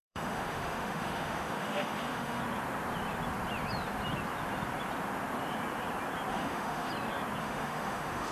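Outdoor ambience that cuts in abruptly: many small birds chirping briefly and irregularly over a steady background hiss and rumble. A short click comes near the end.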